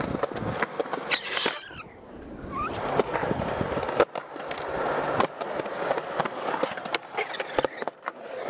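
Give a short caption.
Skateboard wheels rolling on concrete, broken by sharp clacks of tail pops and board landings several times over, with a few short high squeaks.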